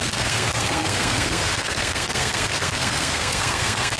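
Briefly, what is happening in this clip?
Steady rain falling.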